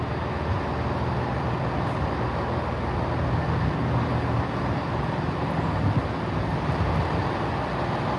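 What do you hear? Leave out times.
Diesel engines of a Class 158 diesel multiple unit idling at a platform, a steady rumble with a low hum.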